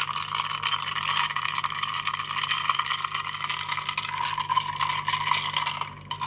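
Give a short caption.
Ice cubes clinking and rattling fast against a glass mason jar as an iced coffee is stirred.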